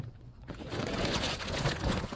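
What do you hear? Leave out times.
Plastic bags crinkling and rustling as packs of meat are handled and packed into a tote bag, with a few sharp knocks as packs are set down.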